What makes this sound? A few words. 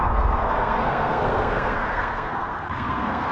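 jet engine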